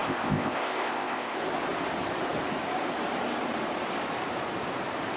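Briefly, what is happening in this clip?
Rough sea surf breaking against a rocky shore, a steady rushing noise.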